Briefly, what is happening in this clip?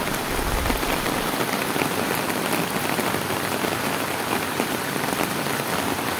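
Heavy rain falling steadily onto a flooded street, the drops pattering on the standing floodwater.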